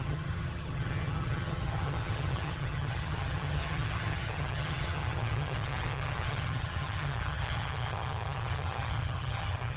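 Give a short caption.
Airbus A350's Rolls-Royce Trent XWB turbofans at takeoff power during the takeoff roll: loud jet engine noise over a deep rumble.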